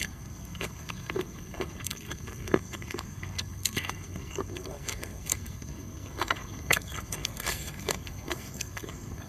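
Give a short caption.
Close-up eating: irregular crunching clicks and chewing, over a steady low rumble of wind on the microphone.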